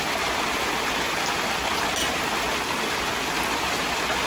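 Steady hiss of rain falling, with one faint tick about two seconds in.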